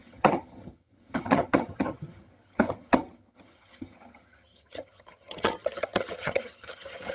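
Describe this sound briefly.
Cardboard shipping box being handled and shaken.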